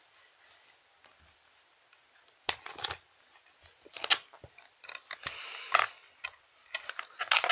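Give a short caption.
Rustling and crinkling of dolls and plush toys being handled and moved about.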